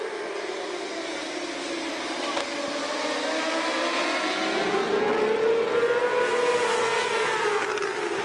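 A pack of J-GP2 class racing motorcycles at full throttle, their engines revving high with many overlapping pitches rising and falling as the riders shift and brake. The sound grows louder past the middle.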